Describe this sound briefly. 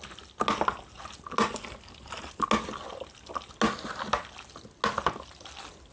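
Dressed pasta salad being mixed by hand and with a wooden spoon in a large bowl.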